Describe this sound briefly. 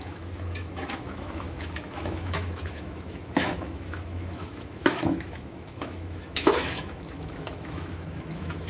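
A metal ladle knocking and scraping against a large metal cooking pot as raw mutton is tipped into frying gravy and stirred, with a sizzle and a steady low hum underneath.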